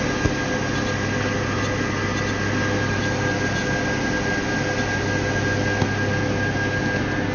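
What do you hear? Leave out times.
Steady machine hum with a fan-like whirr and a few steady tones, broken by three or four short faint clicks.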